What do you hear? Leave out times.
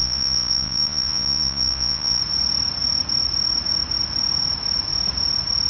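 A steady, high-pitched chorus of night insects chirring without a break, over a low background rumble.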